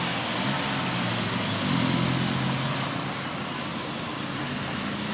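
Street traffic noise: a steady haze of road noise with the low hum of a motor vehicle engine running nearby.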